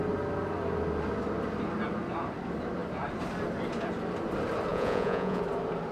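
Interior noise of a moving city bus: a steady engine and road drone with a held whine, and a few short rattles.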